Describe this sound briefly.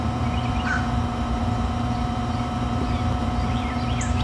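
A crow cawing.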